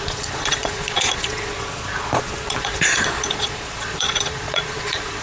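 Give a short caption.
Mussel shells clicking and clinking against one another, the ceramic bowl and a metal spoon as steamed mussels are picked out and pried open by hand: many small, irregular sharp clicks.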